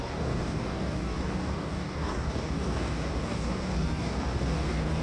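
Boat engine running steadily under way, a low even hum mixed with water and wind noise.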